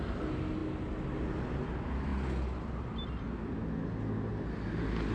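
Road traffic noise: motor vehicles passing, a steady, continuous sound.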